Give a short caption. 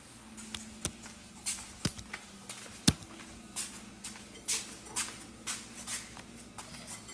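Kitchen clatter: scattered knocks and clinks of dishes and pans being handled.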